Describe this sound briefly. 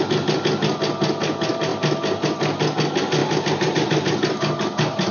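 CNY E900 computerised embroidery machine stitching a design.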